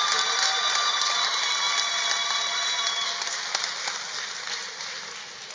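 Audience applauding, the clapping dying away toward the end.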